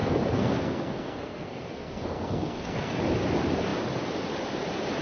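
Surf breaking and washing up a sandy beach, rising and falling twice as waves come in, with wind rumbling on the microphone.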